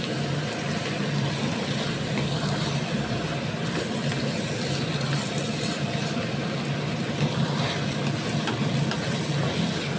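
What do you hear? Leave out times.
Glass noodles being tossed in a frying pan with a wooden spatula: light scrapes and a few taps over a steady low hum.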